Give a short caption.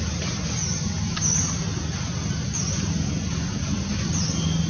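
Outdoor ambience.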